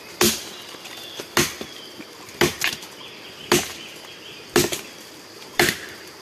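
Wood being chopped with a blade, six steady blows about one a second, some followed by a lighter second knock.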